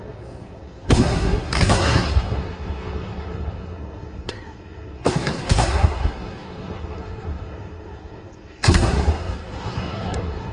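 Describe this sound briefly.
Aerial firework shells bursting overhead.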